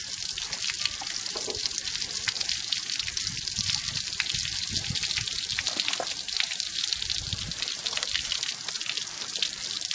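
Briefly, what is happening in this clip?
Whey draining out of a cloth-lined wooden tofu mould full of fresh curds, trickling and splashing off the bench onto the ground.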